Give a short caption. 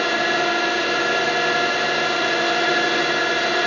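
Heidenreich + Harbeck MC 40 horizontal machining center running.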